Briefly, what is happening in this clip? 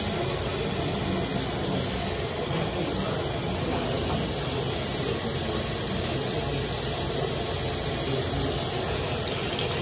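Bathroom sink tap running steadily onto clothes being scrubbed by hand, a constant rush of water.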